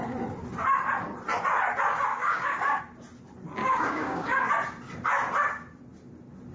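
Five-week-old Yorkshire terrier puppies barking and yipping as they play-fight, in two runs of short, choppy bursts that fall quiet about five and a half seconds in.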